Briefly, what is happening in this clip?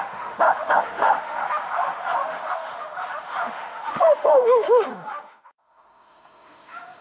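A pack of hunting dogs barking and baying in chase, many barks overlapping, with a few sharp loud ones.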